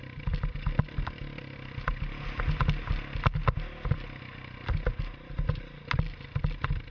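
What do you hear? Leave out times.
Dirt bike engine running hard on a motocross track.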